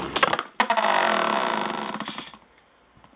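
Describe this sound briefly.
Two Beyblade spinning tops, the left-spin Dragoon G and the right-spin Apollon, whirring and scraping around a plastic stadium.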